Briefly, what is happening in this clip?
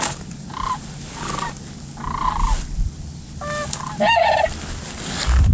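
Sandhill cranes calling, a run of repeated short calls.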